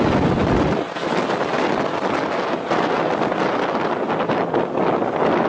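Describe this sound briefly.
Small twin-engine turboprop airplane running at takeoff power, a steady rush of engine and propeller noise mixed with wind buffeting the microphone.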